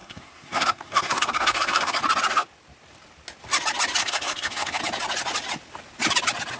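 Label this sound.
metal file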